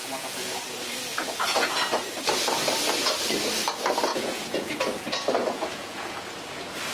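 Stir-frying in a wok over a high gas flame: food sizzles in hot oil while a metal ladle scrapes and clanks rapidly against the wok. About a second before the end the clanking stops, leaving a steady hiss.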